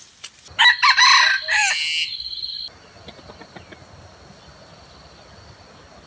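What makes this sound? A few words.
rooster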